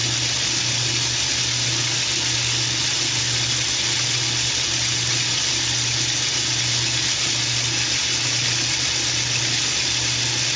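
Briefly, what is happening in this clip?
Atlas metal lathe running with its carbide tool taking a light facing cut across the hard outer skin of a cast iron engine cylinder casting. A steady machine drone with an even pulse over a hiss.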